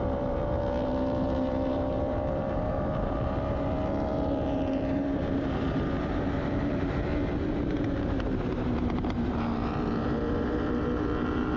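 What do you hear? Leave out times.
Racing sport motorcycle engine running hard at high revs, with wind rushing on the microphone.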